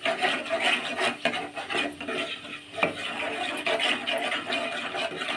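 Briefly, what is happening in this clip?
Steel spoon stirring and scraping thick frying onion masala around a metal pot, the masala just starting to stick to the bottom.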